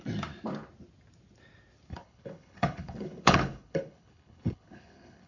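Irregular knocks and thunks from handling an electric hand mixer and its beaters in a plastic cup of paint, as the beaters come out of the mixer and the cup; the mixer motor is not running. A short cluster near the start, then several more, the loudest about three seconds in.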